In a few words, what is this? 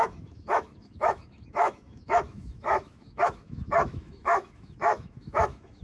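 dog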